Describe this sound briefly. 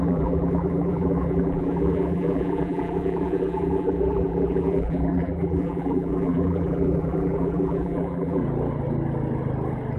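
Old lawn tractor's small engine running steadily under way.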